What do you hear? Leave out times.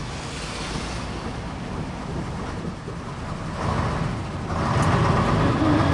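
Diesel engine of a preserved AEC Renown double-decker bus running, heard from inside the bus.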